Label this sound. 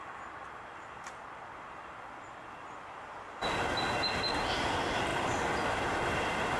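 background noise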